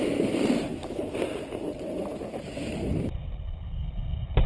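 Wind buffeting an action-camera microphone, with snowboard scraping over packed snow while riding. After a cut about three seconds in, a lower wind rumble continues and one sharp knock sounds near the end.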